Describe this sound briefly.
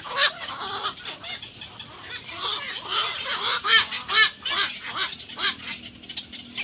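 Egret chicks calling.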